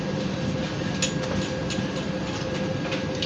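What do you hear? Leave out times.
Steady rumble and hum of a train at a railway station, with scattered faint clicks.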